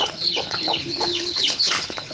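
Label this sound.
chicken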